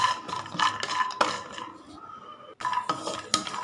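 Wooden spatula stirring almonds and cashews in ghee in a nonstick pan: nuts clicking against the pan and scraping. The stirring goes quieter past the middle, then the clicks return suddenly about three seconds in.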